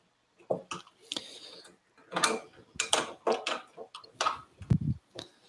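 Irregular sharp metal clicks and rattles of a hex key and screws working on an Ender 6 3D printer's aluminium extrusion frame, with a dull knock about four and a half seconds in.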